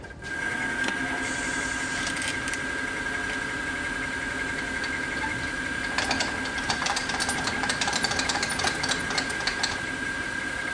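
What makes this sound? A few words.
milling machine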